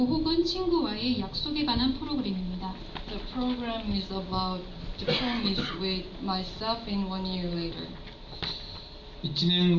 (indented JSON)
{
  "title": "Organization of Gimhae Arts and Sports Center, Korea - Speech",
  "date": "2014-12-17 14:22:00",
  "description": "Speech, Artists Forum",
  "latitude": "35.24",
  "longitude": "128.87",
  "altitude": "13",
  "timezone": "Asia/Seoul"
}